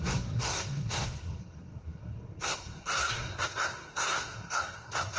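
Aerosol carburetor cleaner sprayed in a series of short hissing spurts through a straw nozzle onto a car's throttle body, with a pause around one and a half seconds in before a quicker run of spurts. The spray is dissolving blackened deposits from the inside of the dirty throttle body.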